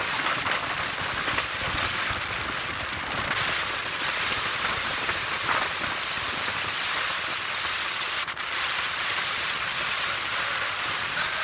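Speedboat running at speed: a steady rush of wind and water noise, with wind buffeting the open microphone.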